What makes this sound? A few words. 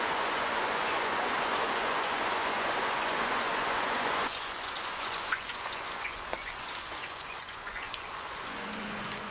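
frying oil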